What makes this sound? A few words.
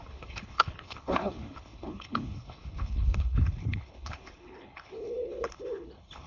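pigeon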